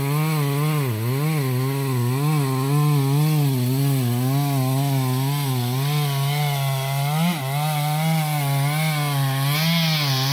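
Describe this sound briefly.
Two-stroke chainsaw running under load as it saws into the trunk of a large mango tree.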